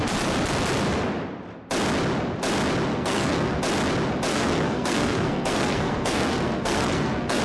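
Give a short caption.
Rolling broadside of cannon fire from HMS Victory's gun ports, set off as pyrotechnic charges.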